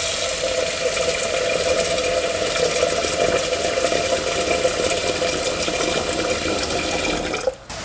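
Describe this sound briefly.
Kitchen tap running into a stainless pot of rice in a stainless steel sink, filling it to rinse the rice.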